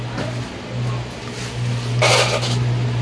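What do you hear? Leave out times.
A steady low hum with two sharp clattering knocks.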